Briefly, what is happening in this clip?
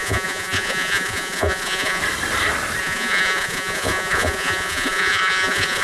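Kayak paddle strokes dipping and splashing in river water, quiet, with a few sharp knocks scattered through.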